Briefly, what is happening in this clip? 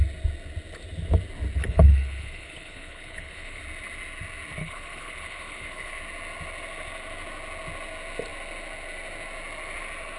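Steady underwater noise picked up by a submerged camera.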